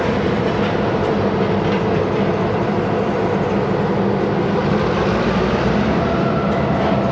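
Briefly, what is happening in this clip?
Four-axle EMD diesel locomotives with 645 engines running under power as they pull freight cars slowly past.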